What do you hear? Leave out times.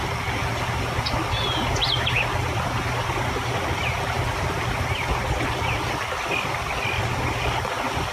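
Storm runoff water rushing steadily.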